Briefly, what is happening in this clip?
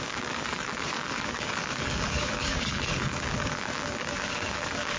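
Steady rain falling on a lake: a constant fine ticking of many small drops on the water and the bank.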